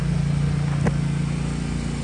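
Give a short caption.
Riding lawn mower engine running steadily, a low even drone with no change in pitch.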